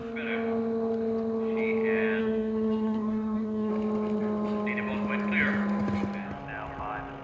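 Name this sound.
motor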